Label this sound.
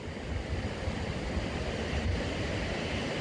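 ocean waves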